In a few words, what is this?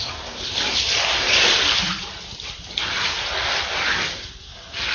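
water splashing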